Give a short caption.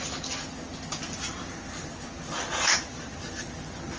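Small cardboard box being opened by hand: quiet handling and rustling of packaging.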